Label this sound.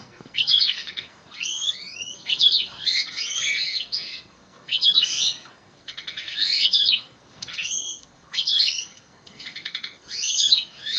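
goldfinch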